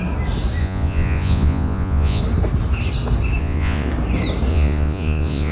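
Several birds chirping and calling in short, repeated phrases over a steady low rumble, with one brief bump about one and a half seconds in.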